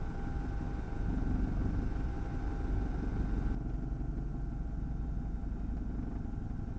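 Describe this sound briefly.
Helicopter engine and rotor noise: a steady low rumble with a steady whine.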